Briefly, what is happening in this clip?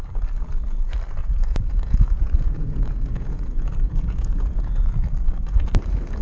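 Thunder rumbling low and unevenly, with scattered raindrop ticks.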